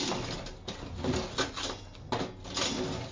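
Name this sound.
plastic wrap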